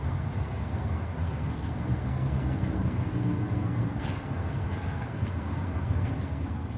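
Steady low rumble of city traffic, with a few faint ticks over it.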